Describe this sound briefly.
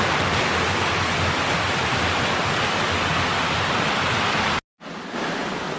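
Steady rush of a small brook's flowing water, broken by two abrupt cuts.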